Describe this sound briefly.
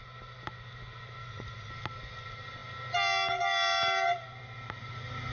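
Stadler diesel freight locomotive sounding its multi-tone horn.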